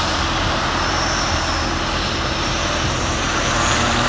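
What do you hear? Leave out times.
ATR-72 twin-turboprop airliner's engines and propellers running at high power on the runway.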